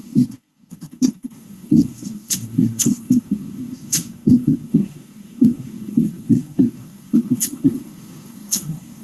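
Felt-tip marker writing on a whiteboard: an irregular run of short taps and strokes as the tip touches down and moves, a few each second, with brief pauses between words.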